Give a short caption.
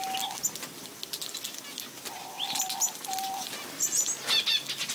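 Gouldian finches chirping and twittering as they flutter and peck at toasted eggshell held on a hand, with scattered sharp clicks.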